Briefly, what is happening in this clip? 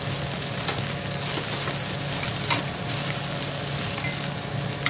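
Sliced ginger, shallot, garlic and dried chili sizzling faintly in sesame oil in a stainless steel wok, stirred with a wooden spatula. The spatula gives a few light clicks against the pan.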